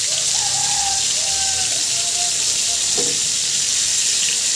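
Chicken pieces on skewers sizzling in hot oil in a frying pan: a steady hiss.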